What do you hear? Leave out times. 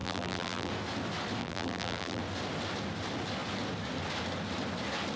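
A large ensemble of Macedonian tapans, big double-headed folk drums, beaten together in a dense, continuous roll with a deep booming low end.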